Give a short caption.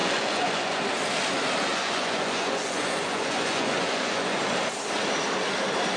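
Container freight wagons rolling past at close range under a concrete overpass, wheels clattering on the rails.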